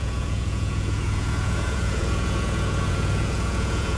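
Turbocharged Dodge Intrepid engine idling steadily.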